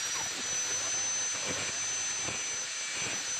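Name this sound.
grinder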